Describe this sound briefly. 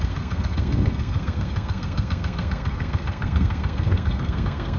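An engine running steadily with a fast, even ticking clatter, over a low rumble of wind on the microphone.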